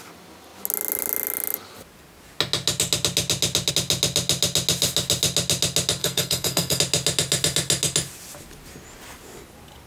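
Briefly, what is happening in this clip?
A steel graver cutting into a brass plate held in an engraver's ball vise.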